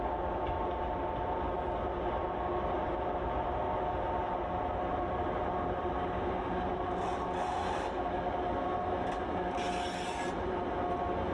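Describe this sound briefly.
A two-section 2TE116 diesel locomotive's V16 diesel engines working steadily under load as it hauls a work train past, with the wheels clattering over the rail joints.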